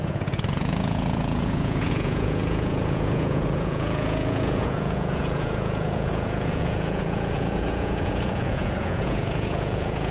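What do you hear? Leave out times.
Go-kart's small engine running hard, heard from on board the kart, its pitch dipping and rising a little now and then with the throttle through the corners.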